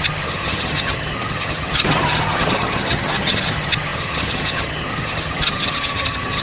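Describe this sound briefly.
Motorcycle riding over a rough dirt track: dense rattling and crackling from the bumps and wind on the microphone over a faint, wavering engine note.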